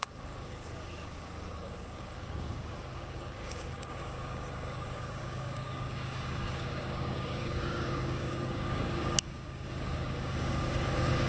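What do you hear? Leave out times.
Canadian Pacific diesel freight locomotives approaching and passing, their engine drone growing steadily louder as the train nears, with the rumble of a double-stack intermodal train behind them.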